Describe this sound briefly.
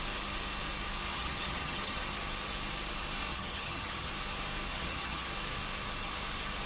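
Steady mechanical whir and hiss with a thin high-pitched whine and a low hum, unchanging throughout: the running noise of a film projector playing back silent Super 8 home-movie footage.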